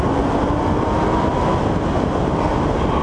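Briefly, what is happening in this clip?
Car engine pulling hard up a winding road, its note climbing and stepping through the gears, under heavy wind and road rush on an outside-mounted microphone.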